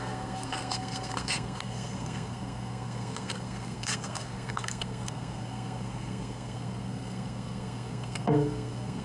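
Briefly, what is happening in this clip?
A wooden bark hide in a reptile tank being handled: a few light clicks and taps.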